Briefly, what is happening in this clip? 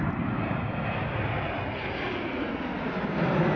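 Jet airliner passing low overhead.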